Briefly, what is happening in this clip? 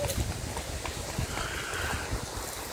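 Wind buffeting a phone's microphone outdoors, an uneven low rumble, with faint street sound behind it.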